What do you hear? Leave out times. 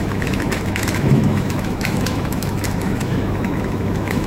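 Folded paper being handled and creased by hand: faint, scattered crinkles and ticks.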